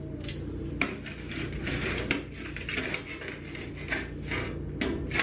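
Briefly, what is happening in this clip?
Metal kitchen tongs and a fork clinking and scraping against cookware: an irregular run of clatters and knocks.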